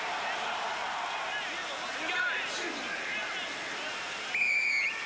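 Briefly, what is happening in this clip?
Stadium crowd noise with a few scattered shouts during a rugby scrum.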